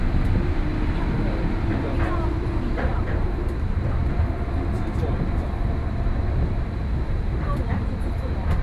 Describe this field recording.
from Gangqian Station to Dazhi Station, Binaural recordings